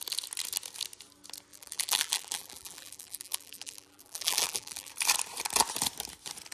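Foil trading-card pack wrapper crinkling and tearing as it is pulled open by hand, in uneven bursts of crackling, loudest about two seconds in and again in the last few seconds.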